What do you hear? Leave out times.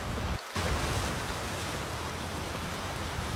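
A car ploughing through deep floodwater in heavy rain: a dense, steady rush of water spray thrown up by the tyres, along with falling rain and a heavy low rumble.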